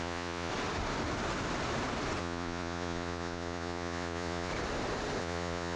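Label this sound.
ocean surf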